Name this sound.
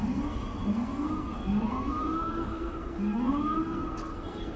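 siren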